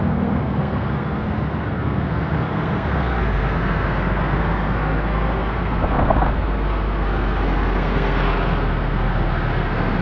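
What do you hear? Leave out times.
Steady road and engine noise of a car driving in busy traffic: a continuous low rumble with a faint engine hum.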